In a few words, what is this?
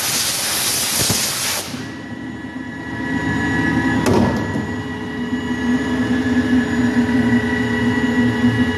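CNC mill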